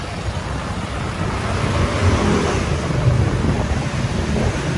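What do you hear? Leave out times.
Motor scooter being ridden, its engine running under rushing road and wind noise that swells and dips.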